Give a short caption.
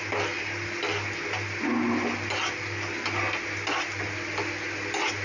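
Tadka of mustard seeds, cumin and urad and chana dal frying in hot ghee in a small steel pan, stirred with a metal spoon.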